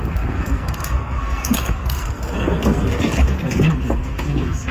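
JR Freight Koki container wagons rolling slowly past: a steady low rumble of wheels on rail with scattered metallic clicks and clanks.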